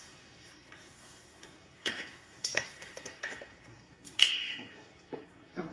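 Small knocks and clicks of a carton and a glass jar being handled on a granite countertop, with a sharper click about four seconds in as the carton's plastic cap is twisted off.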